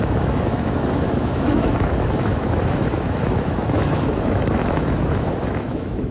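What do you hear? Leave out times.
Running noise of a PESA Link diesel multiple unit: a steady low rumble of engine and wheels on the track, with wind on the microphone.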